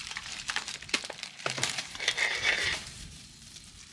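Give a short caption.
Wooden spatula scraping butter out of a plastic tub and spreading it on a hot flat griddle pan.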